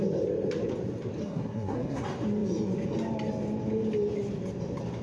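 Spoons and forks clicking against plates several times, over a steady low background din.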